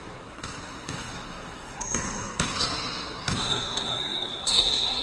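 A basketball bouncing on a hardwood gym floor as a player dribbles, several separate bounces, along with sneaker squeaks: short high-pitched squeals that come and go from about two seconds in.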